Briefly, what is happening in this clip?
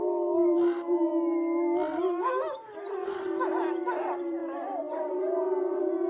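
Two wolves howling together, their long drawn-out howls overlapping at different pitches and sliding slowly up and down.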